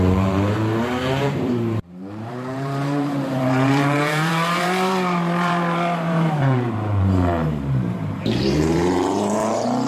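Off-road 4x4 engine revving, its pitch rising and falling slowly over several seconds at a time. The sound cuts off abruptly about one and a half seconds in, then builds up again.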